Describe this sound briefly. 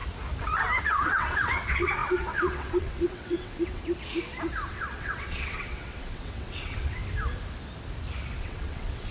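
Australian bush birds calling.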